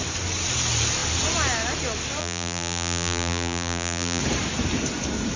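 Heavy rain pouring steadily, with the low rumble of street traffic underneath. Brief voice-like sounds come near the start and again about one and a half seconds in.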